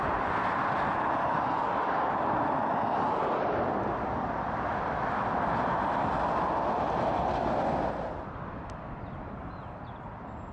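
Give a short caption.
Road traffic on a dual carriageway: lorries and cars passing at speed, a loud rush of tyre and engine noise.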